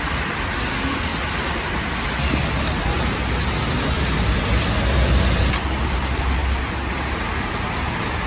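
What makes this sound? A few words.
traffic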